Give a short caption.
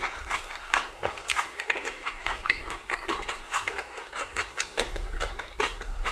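Close-miked eating of spicy Shin Ramyun with bean sprouts.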